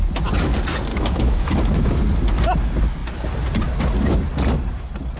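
2023 Ford Bronco's engine running low and steady as it crawls over timber logs, with scattered knocks and a short rising squeak about three seconds in.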